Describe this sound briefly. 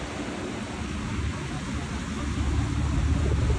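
Wind buffeting the microphone over surf washing on a beach.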